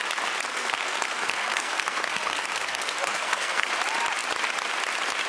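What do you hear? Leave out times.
Theatre audience applauding: dense, steady clapping from a large crowd.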